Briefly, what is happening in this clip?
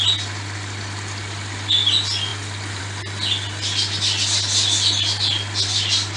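Small cage birds chirping.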